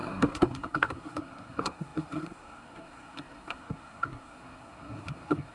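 Irregular small clicks and knocks of metal parts and tools being handled inside a car's shifter housing, busiest in the first two seconds and sparser after.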